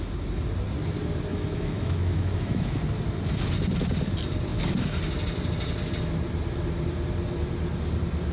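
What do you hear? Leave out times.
Inside an RTS transit bus under way: steady diesel drone and road rumble, with a faint whine that rises and falls.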